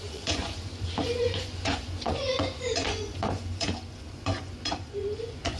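A spatula stirring and scraping chicken pieces around a frying pan, knocking sharply against the pan about a dozen times at an uneven pace, over the sizzle of the sauce frying.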